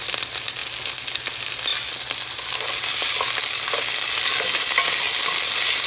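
Ivy gourd (tindora) pieces sizzling in hot oil in a pan, stirred with a plastic spatula that clicks and scrapes against the pan. The sizzle grows louder about three seconds in.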